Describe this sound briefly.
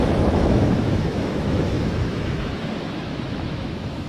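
Waves breaking and washing up a pebble beach, with wind buffeting the microphone.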